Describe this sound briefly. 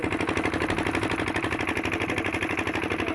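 A boat's engine running steadily at constant speed, a loud, fast, even pulsing beat with no change in pitch.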